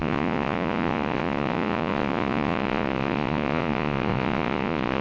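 Steady rushing of ocean surf breaking on a shore.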